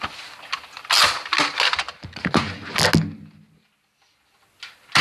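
A series of sharp knocks and clicks spread over about three seconds, then a stretch of dead silence, then one more knock near the end.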